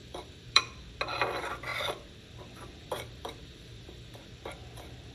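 Steel spoon stirring dry spice powders in a terracotta bowl, scraping and rasping against the clay in repeated strokes, with one sharp clink about half a second in.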